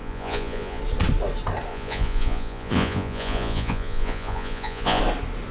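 Panini Prizm basketball cards being handled: flipped through in the hands and set down on the table, with a few soft slides and scattered light clicks.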